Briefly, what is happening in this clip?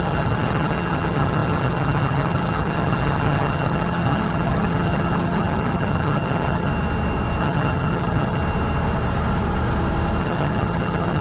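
Engine room of a diesel-electric locomotive with its 20-cylinder MTU 20V4000 prime mover and auxiliaries running: a loud, steady low drone with a faint steady high whine over it.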